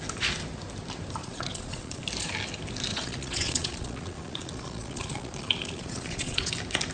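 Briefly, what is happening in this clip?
Welsh corgi eating chunks of raw tuna: faint, soft wet chewing and lip-smacking clicks, scattered and irregular.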